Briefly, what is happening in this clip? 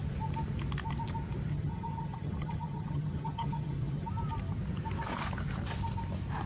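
Outdoor ambience of faint short chirps repeating in quick groups of two or three, with scattered rustles in dry leaf litter as the macaques shift.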